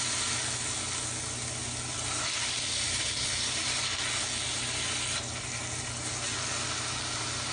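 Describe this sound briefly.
Grated carrots frying in ghee and sugar in a wok, sizzling steadily as they are stirred and scraped around with a silicone spatula; the sizzle is the syrup from the dissolved sugar cooking off.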